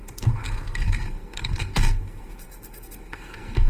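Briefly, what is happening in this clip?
Typing on a computer keyboard: scattered key clicks, with two louder knocks.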